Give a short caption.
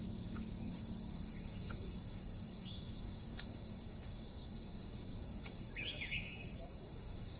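Steady, high-pitched insect drone with a fast pulse, the loudest sound throughout. A bird gives short, scattered calls and chirps at several moments over it.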